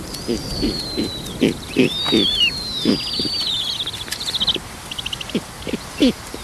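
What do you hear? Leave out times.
Snowy owl calls.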